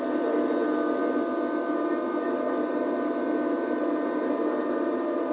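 Kubota LX2610 compact tractor's diesel engine running steadily with its LX2963 front snowblower working through heavy wet snow: a steady hum with several fixed tones and no change in pitch.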